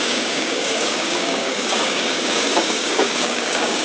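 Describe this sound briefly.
Oxy-fuel cutting torch hissing steadily as it cuts through thick steel plate.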